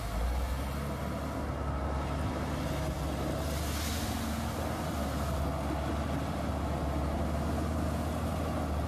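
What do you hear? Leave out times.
Diesel engine of a motor grader running steadily under load as it pushes crushed gravel with its blade, with a deep steady hum.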